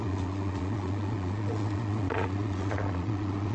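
Black pepper being put on raw ground turkey: one short rattle about two seconds in and a fainter one near three seconds, over a steady low hum.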